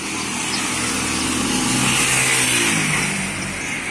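A vehicle's engine growing louder and rising in pitch, then dropping in pitch about two and a half seconds in as it passes by.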